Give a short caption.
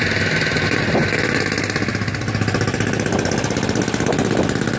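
A motor vehicle's engine running on the road nearby, mixed with wind buffeting the microphone.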